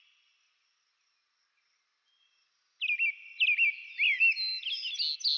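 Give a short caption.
American robin and vesper sparrow singing.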